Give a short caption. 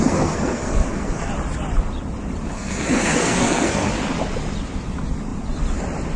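Small waves breaking and washing up a pebble beach: three swells of surf hiss.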